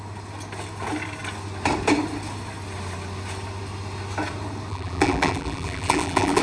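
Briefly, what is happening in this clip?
Liebherr 954 crawler excavator's engine running steadily while its hydraulic breaker hammers in spells of rapid blows.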